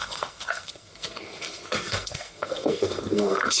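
Light clicks, taps and knocks of craft supplies and a box being handled and set down on a work mat, busier in the second half.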